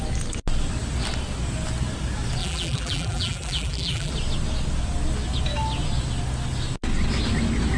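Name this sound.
spoon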